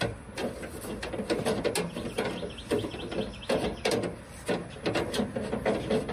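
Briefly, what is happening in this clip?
Thumb screw with a plastic knob being wound by hand into a window air conditioner's metal side bracket: a long run of quick scraping clicks as the threads and knob rub against the metal.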